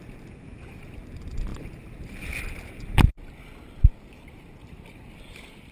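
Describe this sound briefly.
Sea water sloshing and splashing around a camera held at the surface.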